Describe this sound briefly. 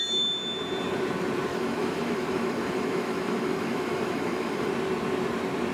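Sledgehammer blows striking hot steel on an anvil while forging a claw hammer head, each blow a sharp metallic clang that rings briefly.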